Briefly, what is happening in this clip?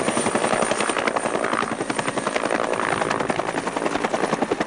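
Helicopter in flight, its rotor beating rapidly.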